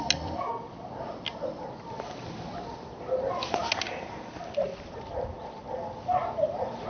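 Dogs at kennels barking repeatedly throughout, with two short rustles, one at the very start (the loudest sound) and one about three and a half seconds in.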